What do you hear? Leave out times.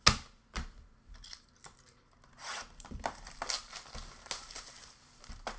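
Upper Deck Ice hockey card packs being torn open and their wrappers crinkled by hand, in uneven stretches of rustling with scattered sharp taps as packs and cards are handled.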